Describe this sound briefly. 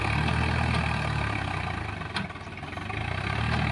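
Swaraj 735FE tractor's three-cylinder diesel engine, its speed rising and falling in turn as the tractor manoeuvres with a loaded tipping trolley.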